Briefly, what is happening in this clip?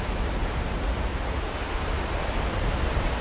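A tall waterfall plunging down a cliff face: a steady rushing of falling water with a deep low rumble, slowly growing louder.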